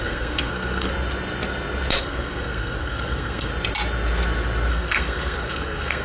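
Two sharp clicks about two seconds apart and a few fainter ticks over a low steady hum: small handling sounds from work on a water pump's rubber coolant hose and its clamp.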